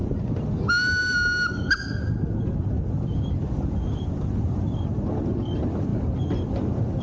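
Steam locomotive whistle blown about half a second in, one steady note lasting just under a second, followed at once by a short second toot. Under it runs the low steady rumble of the train moving along the track.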